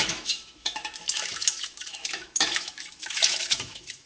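Diced raw potatoes tumbling from a plastic colander into a pot of cold water: a quick run of irregular splashes and plops that stops just before the end.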